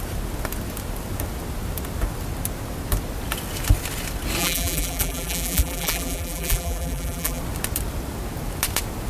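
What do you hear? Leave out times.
Dry kindling and a small wood fire crackling and snapping in irregular sharp cracks as thin sticks are fed into the flames.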